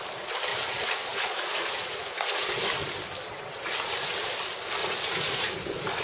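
Steady rush of river water, with wind rumbling irregularly on the microphone.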